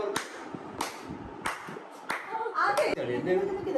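Hand claps, five sharp, evenly spaced strikes a little over a second and a half apart each, under talking voices.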